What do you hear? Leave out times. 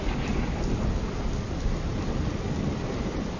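Steady rain falling, with thunder.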